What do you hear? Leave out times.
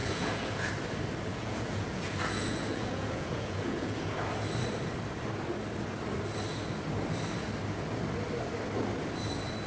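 Steady low machinery hum from processing-room equipment, with a few short, high-pitched clinks scattered through it.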